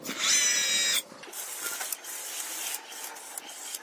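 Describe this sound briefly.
Small electric motors and servos of a homemade RC excavator whirring and clicking as the model is run by radio control.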